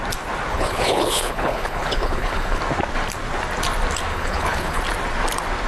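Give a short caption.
Close-miked eating sounds: chewing with many small wet mouth clicks, and chopsticks lifting soupy noodles from the bowl, over steady background noise.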